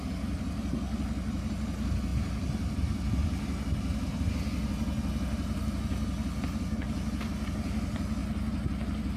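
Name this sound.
vehicle engine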